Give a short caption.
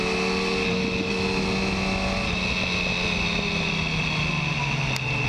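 Yamaha R1 sport bike's inline-four engine heard from on board, its pitch falling and rising again in long swells as the rider rolls off and accelerates, with a few sudden jumps in pitch at gear changes, over steady wind rush.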